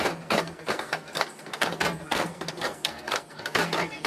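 Several frame drums beaten with sticks in a fast, even rhythm, about six strokes a second, with a low ring under the strokes.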